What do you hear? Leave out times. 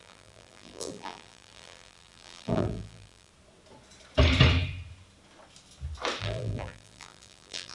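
Scattered metal clunks, thuds and scrapes as a KE10 Corolla body shell is rolled over on a home-built rotisserie.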